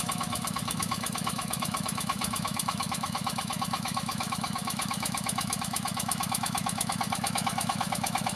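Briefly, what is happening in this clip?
Small tractor engine running steadily with a fast, even chugging rhythm of firing strokes.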